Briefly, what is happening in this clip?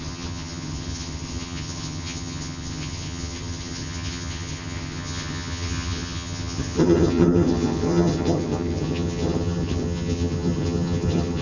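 Heavy rain pouring steadily onto pavement, with a long roll of thunder.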